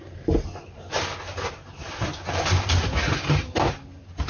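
Plastic model kit and its cardboard box being handled on a cutting mat: a series of knocks, scrapes and rustles, with a sharp knock about three and a half seconds in.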